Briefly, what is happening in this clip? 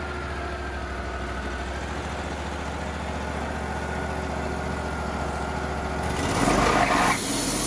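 Wood-Mizer portable band sawmill's engine running steadily.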